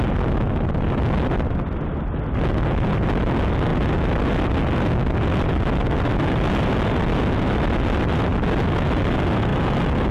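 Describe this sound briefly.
Smart Roadster on the move, heard as loud, steady wind rush buffeting the microphone over the car's engine and road noise.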